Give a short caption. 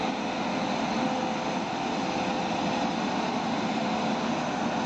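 Indian Railways electric locomotive hauling passenger coaches past at close range: a loud, steady rush of running gear on the rails with a steady hum from the locomotive.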